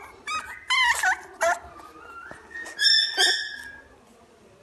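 Boston Terrier puppy whimpering and yipping: a string of short, high, wavering calls, then a louder, longer whine about three seconds in.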